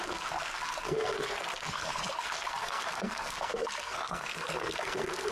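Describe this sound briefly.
Small mountain stream running and splashing over rocks.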